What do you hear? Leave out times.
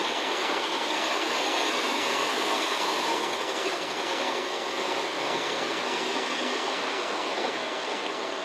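Three-car JR West KiHa 40-series diesel railcar train (KiHa 40 and KiHa 47 cars) pulling out and accelerating past, its diesel engines running under load.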